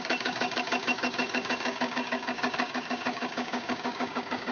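Small single-cylinder vertical steam engine, fed by its vertical boiler, running steadily with a quick, even beat of short strokes. A thin high whistle sounds over it and fades out a little past halfway.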